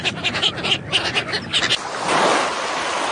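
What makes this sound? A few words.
duck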